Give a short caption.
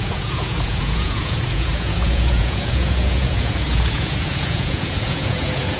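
Outdoor ambience.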